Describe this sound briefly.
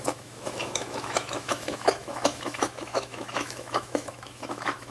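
Close-miked chewing and biting of budae-jjigae (army stew) ingredients such as ham, sausage and ramen noodles, with many small wet mouth clicks.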